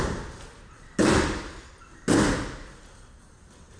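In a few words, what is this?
salmon ladder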